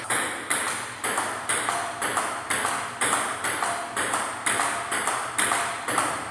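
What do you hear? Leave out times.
Table tennis rally.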